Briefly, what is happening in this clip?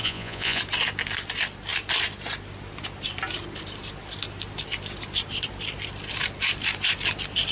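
Tin snips cutting adhesive-backed sandpaper: a run of short, scratchy snips and rustles as the blades work through the paper.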